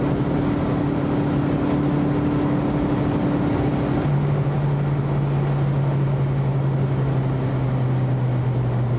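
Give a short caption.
Steady engine, road and wind drone of vehicles at high speed, heard from inside a car cabin.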